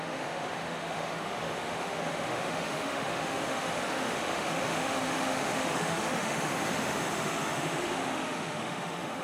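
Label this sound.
tractor engine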